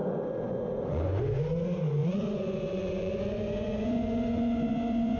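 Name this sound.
drone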